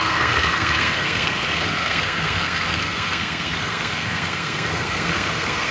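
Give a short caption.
HO scale model trains running on the layout's track.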